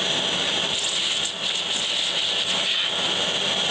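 Vacuum cleaner running steadily, sucking dust out of a laptop's cooling vent; the sound dips briefly about one and a half seconds in.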